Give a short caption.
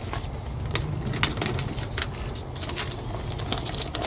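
Clear plastic bag crinkling and rustling as paper decal sheets are handled and slid in and out of it.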